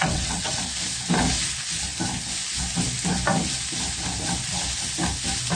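Grated carrots, onion and garlic sizzling in oil in a frying pan, with a wooden spoon stirring and scraping across the pan in short repeated strokes.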